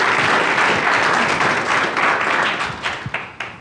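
Audience applauding, dense clapping that thins out and dies away over the last second.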